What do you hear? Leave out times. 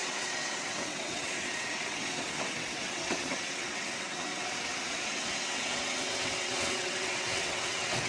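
Roomba robot vacuum cleaner running: a steady whirr of its vacuum motor and brushes, with a thin steady whine through it.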